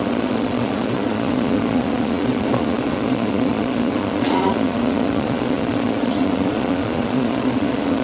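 Steady mechanical hum of a kitchen fan. About four and a half seconds in there is a faint brief scrape as a knife works through raw meat.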